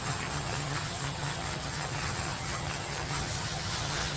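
Steady outdoor background noise: a low rumble under an even hiss, with a thin, high, steady tone running through it.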